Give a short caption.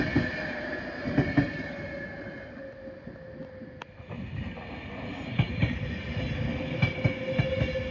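Class 390 Pendolino electric trains passing at speed, their wheels clicking steadily over the rail joints under a steady whine.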